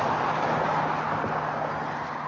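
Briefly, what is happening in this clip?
A vehicle passing by.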